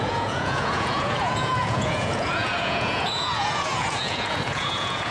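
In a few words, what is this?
volleyball game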